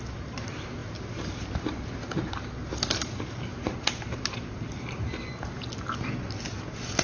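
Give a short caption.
A person chewing and biting into deboned grilled chicken leg, close to the microphone.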